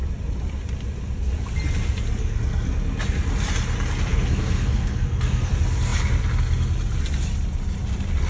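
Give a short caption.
A 2022 Raptor pickup truck driving slowly over a rough dirt track, heard from inside the cabin: a steady low rumble of engine and tyres.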